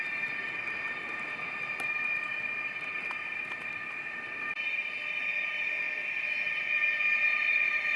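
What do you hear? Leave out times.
Sound decoder of a Trix BR 147 (TRAXX AC3) H0 model electric locomotive playing a steady electric traction whine through its small speaker, over the rumble of model wheels rolling on track.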